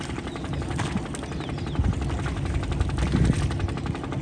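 Motorboat engine running steadily with a fast, even putter.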